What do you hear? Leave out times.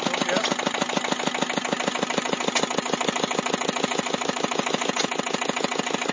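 Vintage small stationary gas engine running steadily, with an even, rapid beat.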